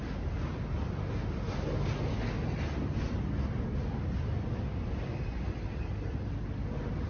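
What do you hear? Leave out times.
BNSF intermodal freight train's well cars rolling past close by at speed: a loud, steady rumble and rattle of steel wheels on the rails.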